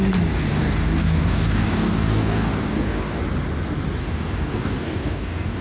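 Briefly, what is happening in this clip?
Street traffic with a car engine passing close by.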